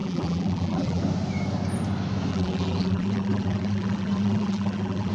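Small excavator's diesel engine running steadily close by, its note stepping up slightly about three seconds in.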